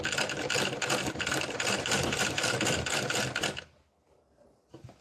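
Sewing machine running at speed, a rapid even clatter of stitching for about four and a half seconds that stops abruptly; a couple of faint clicks follow.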